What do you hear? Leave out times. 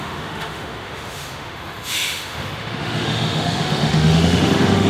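Straight-piped Scania R620 V8 engine pulling away and accelerating.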